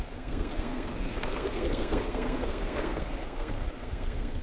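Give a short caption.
Wind rushing over the camera microphone while an electric mountain bike's knobby tyres and frame rattle over a rough trail descent.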